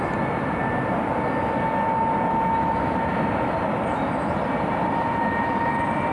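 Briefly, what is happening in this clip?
Steady, distant hum of the city and its traffic below.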